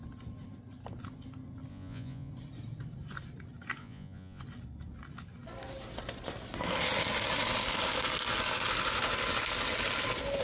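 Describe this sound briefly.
Deli electric paper shredder shredding paper.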